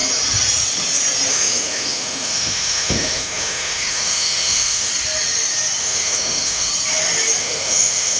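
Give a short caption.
Compressed-air paint spray gun spraying with a steady hiss of air and paint.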